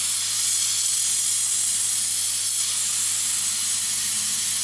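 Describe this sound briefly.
Bead blaster nozzle hissing steadily as it blasts beads with compressed air against calcium-crusted pool waterline tile, with a steady low hum underneath.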